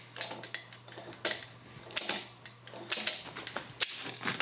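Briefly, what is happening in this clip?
Locking pliers working a broken threaded bolt out of an antique Singer treadle's cast iron base: an irregular run of metallic clinks and short scraping rasps.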